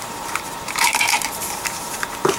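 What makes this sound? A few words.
plastic wrapper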